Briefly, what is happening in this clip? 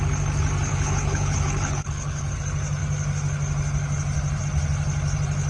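Pickup truck engine running at a steady low idle, its deep hum holding for most of the stretch and changing suddenly a few times, with people's voices in the background.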